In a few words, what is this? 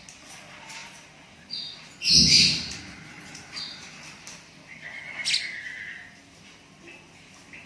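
lovebird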